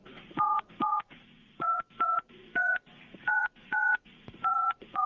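Touch-tone telephone keypad dialing a number: ten short beeps, each two steady tones sounding together, in an uneven run of about two a second.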